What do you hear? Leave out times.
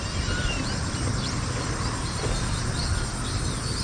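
Outdoor ambience: a steady low rumble with faint, scattered short high chirps and ticks.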